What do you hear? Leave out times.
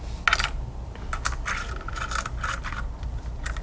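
Light, scattered clicks and ticks of small metal screws being handled and started by hand into the magwell of a Dye Assault Matrix paintball marker, left loose rather than tightened down.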